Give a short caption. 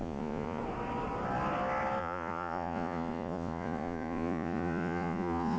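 1953 BRM V16 Mk2's twin-supercharged 1.5-litre sixteen-cylinder engine pulling under load, its note climbing slowly in pitch and growing louder.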